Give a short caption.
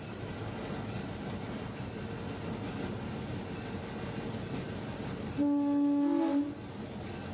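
EMD GP9 diesel locomotive sounding its air horn in the grade-crossing pattern of long, long, short, long, heard from inside the cab. Each blast steps slightly up in pitch just before it ends. Under the horn the locomotive's diesel runs steadily with rail noise as it approaches the crossing.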